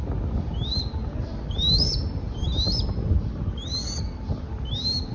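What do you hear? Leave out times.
Crested goshawk chick calling over and over.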